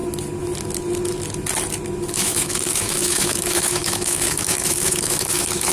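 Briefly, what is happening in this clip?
Clear plastic bags crinkling in irregular bursts as hands handle and pack them.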